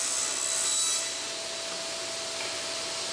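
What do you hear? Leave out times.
Table saw ripping plywood into strips.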